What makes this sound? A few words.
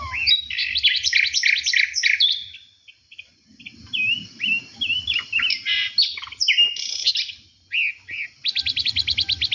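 songbird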